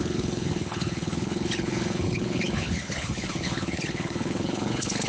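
An engine running steadily close by, with a few short, high chirps from caged budgerigars, a cluster of them near the end.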